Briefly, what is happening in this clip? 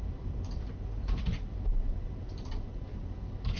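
Computer mouse clicks and keyboard keystrokes: about a dozen sharp, scattered clicks, fairly faint.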